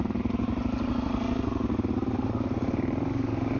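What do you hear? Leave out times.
Suzuki DR-Z400 single-cylinder dirt bike engine running at low revs on a dirt track.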